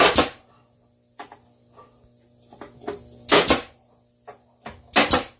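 Pneumatic brad nailer firing three times, tacking brads into wood, each shot a sharp double crack: one near the start, one about halfway, one near the end. Faint clicks of handling between the shots.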